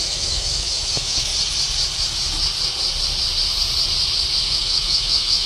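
Insects buzzing steadily in a high, rapidly pulsing drone that grows a little louder.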